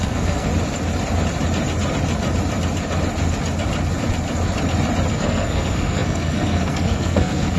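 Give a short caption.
Yanmar combine harvester running steadily while cutting rice: a loud, even engine drone with a strong low hum, mixed with the clatter of its header and threshing machinery.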